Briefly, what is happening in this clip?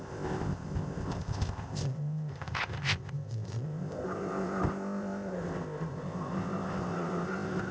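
Triumph GTR5 autocross car's engine, heard from on board. It revs hard, its pitch climbing and dropping again and again as the car accelerates and slows between turns.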